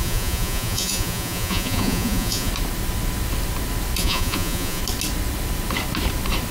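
Computer mouse clicking about eight or nine times, spaced out and some in quick pairs, against near silence with a faint steady tone.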